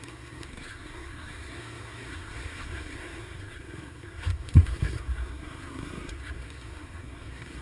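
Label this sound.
motorcycle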